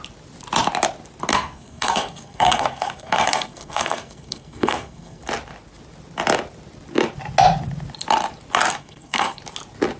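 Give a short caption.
Biting and chewing a block of chalk coated in paste.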